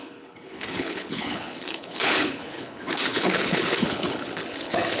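Plastic parts bags and bubble wrap rustling and crinkling as hardware is unwrapped and handled, with a sharp crackle about two seconds in and another near the end.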